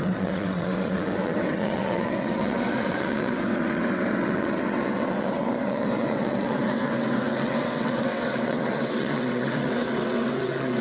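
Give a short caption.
Several vintage racing hydroplanes' big-block engines running hard through open exhausts, their pitches drifting slowly up and down as the boats pass.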